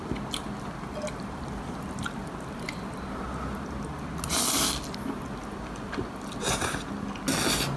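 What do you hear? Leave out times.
Close chewing of a mouthful of noodle soup, with scattered short louder sounds.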